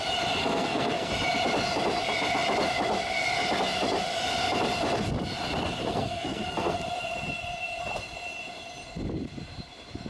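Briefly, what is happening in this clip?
Freight train's container wagons rolling past at speed, the wheels clattering over the rail joints with a steady high ringing tone.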